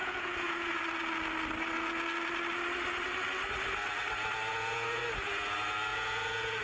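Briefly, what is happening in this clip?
A racing superbike's engine at high revs, heard from on board at track speed. Its pitch climbs and falls in long sweeps as the rider works the throttle through the corners, with a few brief sharp dips, over a steady rush of wind.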